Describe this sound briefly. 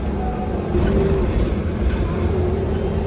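Hino AK8 bus's diesel engine running under way with road noise, heard from inside the cabin.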